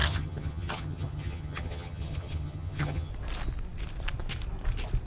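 Footsteps of people walking on a dirt path, in a steady walking rhythm of roughly one to two steps a second.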